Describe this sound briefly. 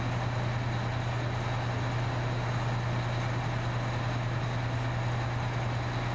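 Fire truck's diesel engine idling steadily amid city street traffic.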